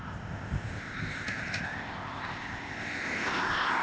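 A car approaching on the road, its tyre hiss growing louder toward the end over a low traffic rumble.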